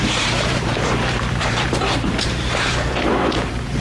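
People shifting about on a hard rehearsal floor: shuffling, rustling and scattered taps and clicks, over a steady low electrical hum.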